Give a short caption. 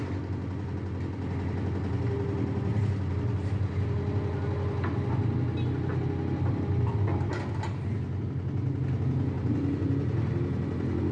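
Diesel engine of a tandem double-drum road roller running steadily as the roller is driven down ramps off a truck, with a couple of sharp metallic knocks from the steel drums and ramps.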